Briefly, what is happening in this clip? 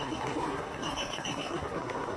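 Small motorbike running along a road, engine noise mixed with rushing air, heard from the back seat. A high, fast-pulsing buzz comes and goes several times over it.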